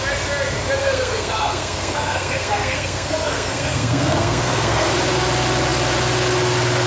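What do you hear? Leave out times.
Electric blower fans inflating the fabric air race pylon run with a steady rush.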